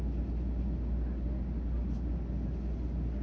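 TTC streetcar running along its track, a steady low rumble heard from inside the car.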